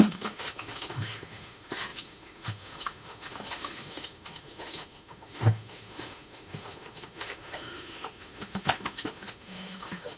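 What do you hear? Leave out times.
Cattle drinking from plastic buckets: irregular slurps, sucks and splashes of water, with the buckets knocked now and then.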